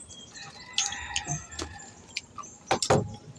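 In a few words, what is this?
rooster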